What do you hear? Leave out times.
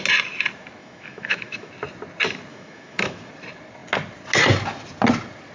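DeWalt trigger clamps being handled: steel bars and plastic clamp bodies clicking, knocking and scraping together as the bars are fitted end to end. Irregular clicks throughout.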